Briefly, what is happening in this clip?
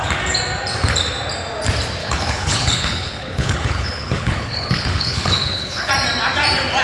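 A basketball bouncing on a hardwood gym court, with repeated sharp knocks and players' indistinct shouts and chatter echoing through a large hall.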